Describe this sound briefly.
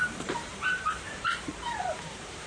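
A small dog whimpering and whining, with repeated short high cries and yips at irregular intervals.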